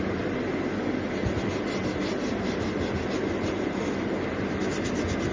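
Black permanent marker scribbling on paper, its tip rubbed back and forth in many short strokes to fill in a solid black area.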